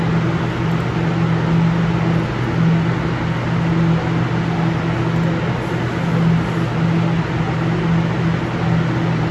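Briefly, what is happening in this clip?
Steady drone of cleanroom air handling: an even rush of air under a low hum held at two or three steady pitches.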